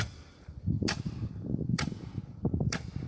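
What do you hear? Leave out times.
Long-handled steel hoe chopping into a pile of loose soil and pulling it across a hard road surface.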